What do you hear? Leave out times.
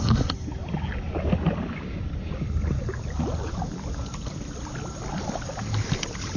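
Kayak paddling on a slow river: paddle blades dipping and splashing, water trickling off them. A few sharp knocks stand out.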